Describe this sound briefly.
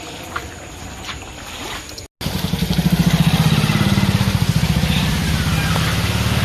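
Traffic on a waterlogged street: vehicle engines running with a steady low hum, over voices of people around. The sound is made of several short clips that cut off abruptly.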